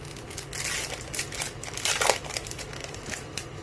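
Foil wrapper of a Topps baseball card pack being torn open and crinkled by hand, in a run of crackling rustles that are loudest a little past the middle.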